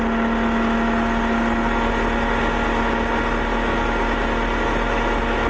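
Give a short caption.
Turbocharged Mazda two-rotor rotary engine and propeller of a homebuilt aircraft running steadily in flight, a loud drone that holds one pitch throughout, heard inside the cockpit.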